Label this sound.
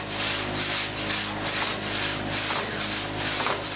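crosscut saw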